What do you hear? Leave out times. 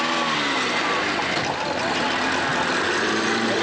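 Small outboard motors running on the river with a steady drone.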